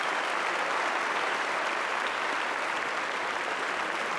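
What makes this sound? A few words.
applause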